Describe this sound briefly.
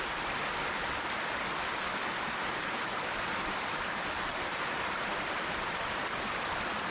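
Small rocky stream running over a little cascade of stones, a steady rushing hiss.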